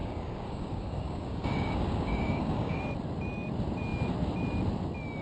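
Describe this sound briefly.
Wind rushing over the microphone of a paraglider in flight. Short rising chirps come and go.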